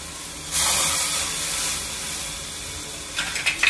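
Watery peanut-and-curd paste hissing and sizzling in a small steel pot of hot oil tempered with cumin, the liquid boiling off as steam. The hiss swells about half a second in and then eases, with a few light clicks near the end.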